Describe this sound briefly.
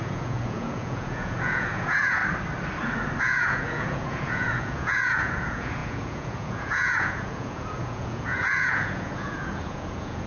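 Crows cawing.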